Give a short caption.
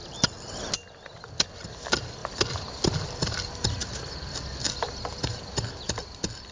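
A small hand hoe chopping a planting hole in dry, crumbly soil.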